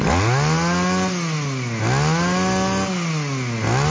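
Mitsubishi TB23 two-stroke brush cutter engine revved three times: each time the pitch climbs from near idle to high revs, holds for about a second, then drops back.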